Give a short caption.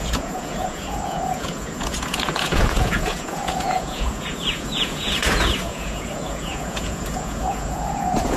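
Doves cooing softly, short low notes repeated over and over, with faint chirps of small birds.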